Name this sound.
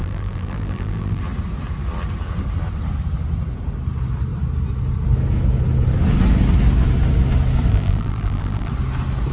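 seaplane engine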